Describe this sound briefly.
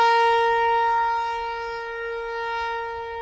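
American Signal Tempest T-128 outdoor warning siren sounding a steady tone during its monthly test.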